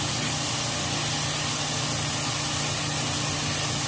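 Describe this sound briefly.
Battered chicken legs deep-frying in vegetable oil in a skillet, a steady sizzling hiss with a faint steady low hum underneath.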